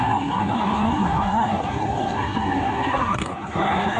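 Fairground ride noise: many overlapping tones that rise and fall, over a steady din, with a sharp click a little past three seconds in.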